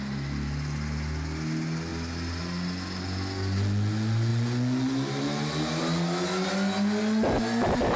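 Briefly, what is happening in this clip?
2008 Yamaha R1's inline-four engine with an Akrapovic exhaust in a full-throttle dyno pull on the roller.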